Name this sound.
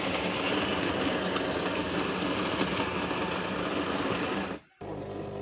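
coffee grinder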